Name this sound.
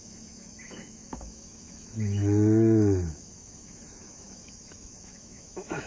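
cow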